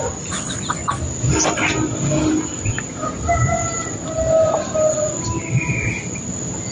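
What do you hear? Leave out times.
Scattered bird calls, some low and clucking, over a steady high-pitched insect buzz.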